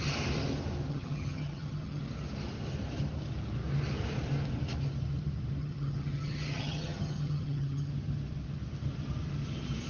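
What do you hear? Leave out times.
Steady engine and road drone heard from inside a moving car at highway speed, with several swells of wind and tyre noise.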